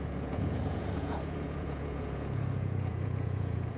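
Motorcycle engine running steadily while riding, with road and wind noise; the engine note is a little stronger from about two and a half seconds in.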